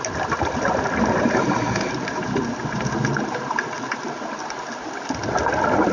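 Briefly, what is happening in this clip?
Underwater sound of a scuba diver breathing through a regulator, heard through the camera housing.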